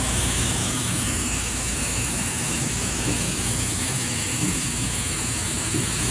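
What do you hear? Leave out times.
Steady hiss with a low hum underneath from a powered-up CNC horizontal machining center standing idle, with no cutting, tool change or pallet change heard.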